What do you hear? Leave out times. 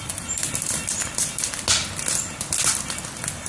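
Campfire of birch bark and dry sticks burning.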